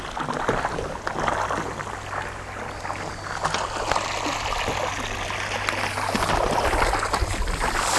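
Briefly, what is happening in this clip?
Granular pool salt poured from a bag into the pool water: a continuous grainy, pattering hiss that swells and eases as it is sprinkled, over a steady low hum.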